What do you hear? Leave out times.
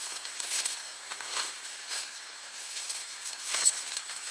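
Rustling and crinkling of a 3F UL GEAR Lanshan 1 ultralight tent and its stuff sack being handled and unpacked.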